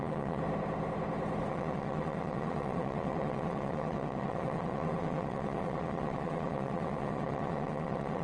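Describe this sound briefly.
A large cargo ship's diesel engine running steadily as the ship moves past under way, an even hum made of several steady tones.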